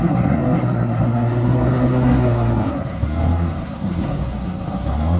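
JCB backhoe loader's diesel engine working under load, running hard, easing off about two and a half seconds in and picking up again near the end.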